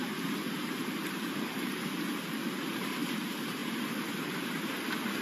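Fast-flowing, high muddy river rushing steadily past, a continuous even noise of moving water.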